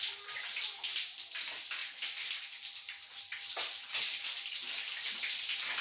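Bucket bath: water scooped from a bucket and poured over the body with a mug, splashing steadily onto a concrete floor.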